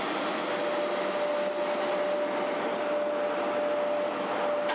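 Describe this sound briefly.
An EP1M electric locomotive and its passenger coaches rolling slowly past on arrival at a station: a loud, steady noise of wheels on rail with a steady high whine running through it.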